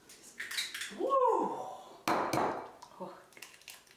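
One sharp clack of kitchenware against a ceramic mixing bowl a little over two seconds in, after an excited 'woo!'.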